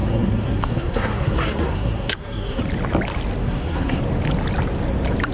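Kayak paddle dipping and pulling through calm water, with scattered splashes and drips, over a steady low rumble of wind on the microphone. A single sharp click about two seconds in.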